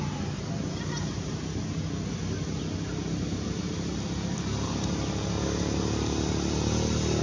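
Steady outdoor background noise with a low hum that grows louder over the second half.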